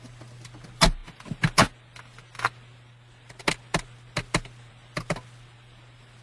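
Scattered keystrokes on a computer keyboard, irregular sharp clicks with the loudest just under a second in, over a steady low hum.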